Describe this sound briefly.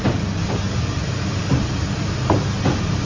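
Chinese cleaver chopping fresh coriander on a plastic cutting board: scattered, uneven knocks of the blade through the stems onto the board. A steady low hum of kitchen machinery runs underneath and is louder than the chopping.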